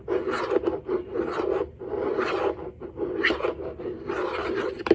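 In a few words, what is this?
spoon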